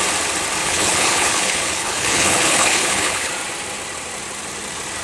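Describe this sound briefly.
2001 Pontiac Aztek GT's 3.4-litre V6 running at idle with a misfire on cylinder 4, which the owner suspects is a failing ignition coil.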